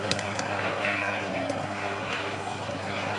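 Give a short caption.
Boat engine running steadily, a low even hum.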